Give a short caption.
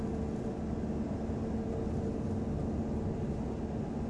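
Steady road noise inside a moving car's cabin: the engine and tyres make a constant drone with a low steady hum underneath.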